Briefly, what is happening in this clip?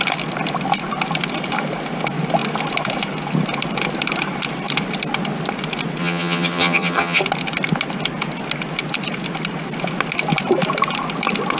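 Underwater sound of a shallow lagoon: a dense, irregular crackle of many small sharp clicks over a faint steady wash of water.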